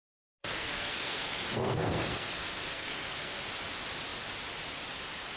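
TV static hiss (white noise) that switches on abruptly about half a second in and holds steady, with a brief louder crackle about a second after it starts.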